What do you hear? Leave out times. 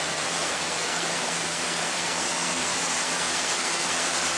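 Gondola lift at work.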